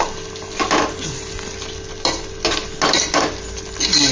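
A spoon stirring and scraping through mushroom gravy in a cooking pan, in a run of short separate scrapes and clinks, over a low sizzle.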